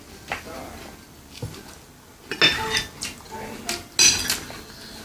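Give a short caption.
Scattered sharp clinks and knocks of tableware being handled, a few at a time with quiet gaps between them.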